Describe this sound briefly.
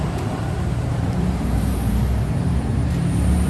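A steady, low outdoor rumble that grows slightly louder.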